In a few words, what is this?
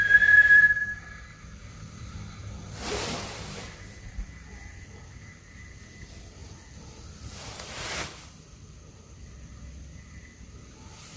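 whistling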